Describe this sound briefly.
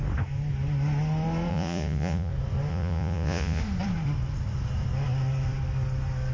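Yamaha XJ6N's 600 cc inline-four engine running while the bike is ridden.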